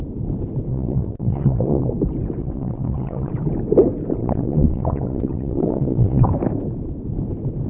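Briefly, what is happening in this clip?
Underwater ambience.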